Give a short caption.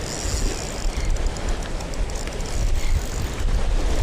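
Wind buffeting the microphone over waves washing against the jetty rocks.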